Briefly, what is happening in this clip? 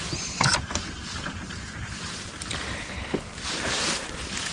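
Handling noise from fishing on a boat deck: scattered knocks and clicks of the rod and gear.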